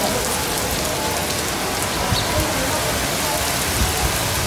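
Steady rain falling on a wet paved courtyard and its puddles: an even hiss with scattered faint drop ticks.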